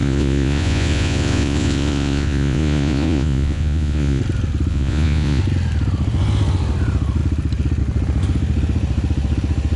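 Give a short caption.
Off-road motorcycle engine running under load, heard close from a camera on the riding bike as it moves over a rough forest and muddy track, its revs rising and falling with the throttle.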